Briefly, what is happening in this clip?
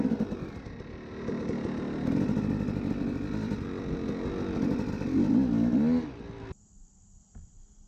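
A 250 cc two-stroke dirt bike engine being ridden, its pitch rising and falling over and over with throttle and gear changes.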